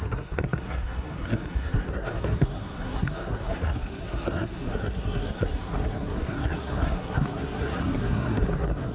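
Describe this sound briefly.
Powered paraglider's engine and propeller running steadily, with wind buffeting the microphone.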